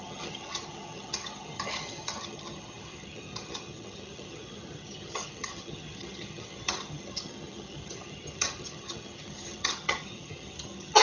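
Light scattered clicks of an eating utensil against a bowl as spicy noodles are eaten. Near the end comes a short, loud fit of coughing from a girl burning from the spicy noodles.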